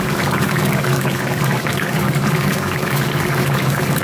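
Pan of bottle gourd and rohu fish curry boiling, with a steady bubbling and crackling of many small pops, over a low steady hum.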